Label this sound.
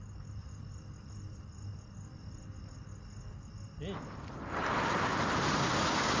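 firework fountain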